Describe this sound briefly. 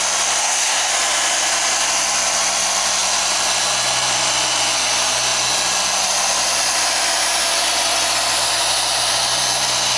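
SPTA 500 W dual-action (15 mm random-orbit) car polisher running steadily with a yellow foam cutting pad and compound on a painted door panel, during paint correction to remove swirl marks. Its motor sound goes on without a break, and its low hum swells and fades slightly.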